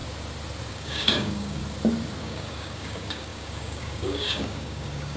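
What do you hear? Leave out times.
Diced potatoes sizzling in hot oil in a wok, with a spatula scraping and knocking against the wok several times as the fried potatoes are scooped out.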